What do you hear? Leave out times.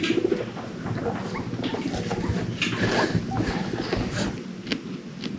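Guinea pig sounds.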